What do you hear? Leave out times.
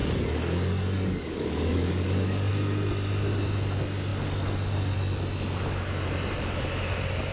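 Car engine drone heard from inside the cabin while driving.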